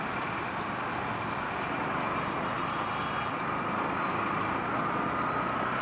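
Steady road and traffic noise while riding a motorcycle through city streets, with a faint whine that rises slightly in the second half.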